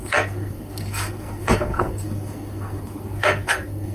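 Kitchen knife slicing fresh porcini mushroom and striking a plastic cutting board: about five sharp knocks, the loudest just after the start and two close together near the end.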